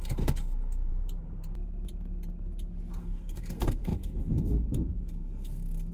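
A 1995 Toyota Supra SZ's naturally aspirated 3.0 L inline-six running steadily under way, heard from inside the cabin with road noise. A few light clicks come through over the hum.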